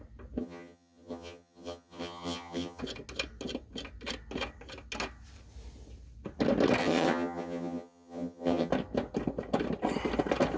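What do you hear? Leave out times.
Metal clinks and clicks of a replacement mower deck spindle housing and its nuts being fitted to a steel deck by hand.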